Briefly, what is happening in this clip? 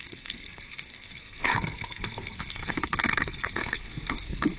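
Underwater sound on a rocky reef: a faint background crackle of scattered clicks.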